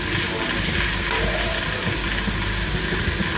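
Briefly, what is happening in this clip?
Cheese-topped chicken loaded fries sizzling in a hot nonstick frying pan, a steady hiss, while a fork works into the pan to serve.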